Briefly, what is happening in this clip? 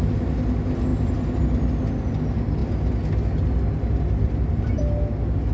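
Heavy truck's diesel engine running steadily, heard from inside the cab, with road and tyre noise.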